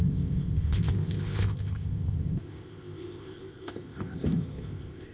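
Steady low hum of a bass boat's motor, cut off abruptly about two seconds in. Then a quieter stretch with one sharp knock on the boat about four seconds in.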